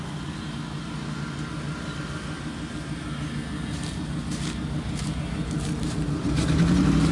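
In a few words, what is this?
engine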